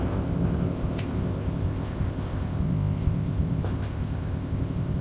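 Steady low rumbling outdoor background noise with no distinct event in it.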